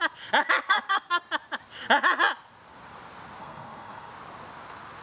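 A man's loud, maniacal laugh: rapid ha-ha bursts that stop about two and a half seconds in. After that there is only a faint steady hiss with a thin high tone.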